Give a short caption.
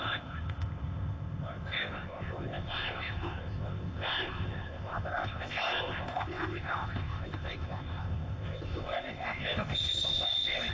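Football being played on a turf pitch: players shouting to one another across the field, with a few sharp thuds of the ball being kicked.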